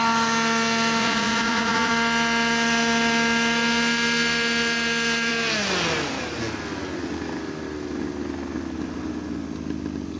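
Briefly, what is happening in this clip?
Engine of a radio-controlled scale model Lama SA 315B helicopter running at a steady pitch as it comes in and sets down.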